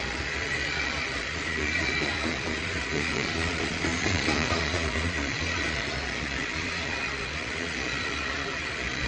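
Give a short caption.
Loaded coal hopper wagons rolling past close by: a steady rumble of steel wheels on the rails.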